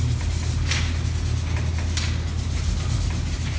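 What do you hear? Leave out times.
Felt-tip marker pens stroking and rubbing on paper taped to a wall, in short scattered strokes over a steady low hum.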